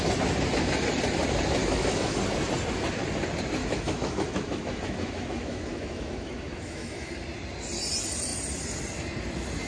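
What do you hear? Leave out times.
Freight train rolling past.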